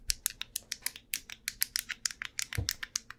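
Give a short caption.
Fidget cube's push buttons being pressed rapidly close to the microphone.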